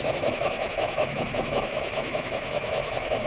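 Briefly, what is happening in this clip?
Pencil shading on lined notebook paper.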